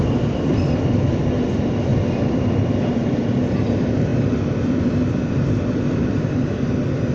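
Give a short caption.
Running noise heard inside an R160 subway car as it travels through the tunnel and into a station: a steady rumble of wheels and running gear with a constant low hum and a faint high whine at times.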